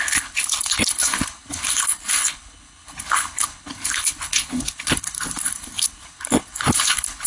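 Neon pink slime, stiffened with clear glue, being squeezed, stretched and pressed by hand: soft squishes and irregular small crackles and pops as air pockets in the thick slime burst.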